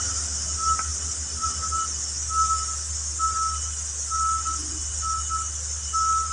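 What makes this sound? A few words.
reversing alarm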